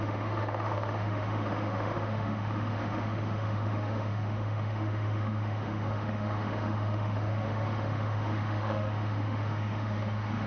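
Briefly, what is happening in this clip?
Aérospatiale AS332 Super Puma twin-turbine helicopter hovering low and settling onto its wheels, main rotor and turbines running steadily, with a strong low hum under the roar.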